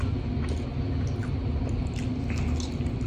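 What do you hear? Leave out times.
Close-up sounds of someone chewing and biting fried chicken: wet, squishy mouth sounds with irregular small clicks and smacks, over a steady low hum.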